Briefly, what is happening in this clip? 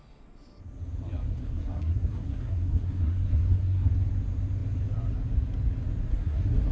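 Safari vehicle's engine and rumble as it drives along, steady throughout.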